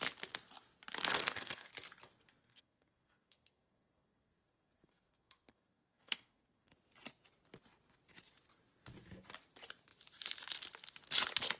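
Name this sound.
card pack wrapper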